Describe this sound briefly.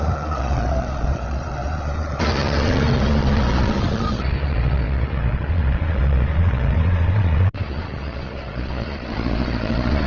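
Mahindra Novo 655 DI 4WD tractor's four-cylinder diesel engine running under load as it pulls a leveler over tilled soil.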